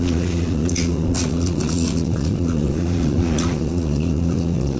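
Soft wet mouth sounds of biting and chewing an egg, sausage and cheese breakfast muffin sandwich, with a few short squishy clicks, over a steady low hum.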